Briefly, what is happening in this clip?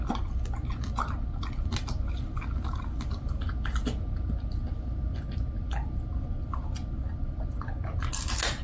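Jindo dog crunching and chewing a dried chicken foot: irregular crisp crunches.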